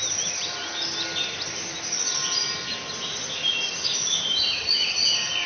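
Morning birdsong from several songbirds at once: many short chirps and quick whistled notes overlapping, growing busier over the last couple of seconds.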